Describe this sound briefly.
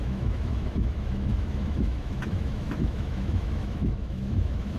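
Heavy rain drumming on a car's roof and windshield, heard from inside the cabin as a dense patter of taps over a steady low rumble.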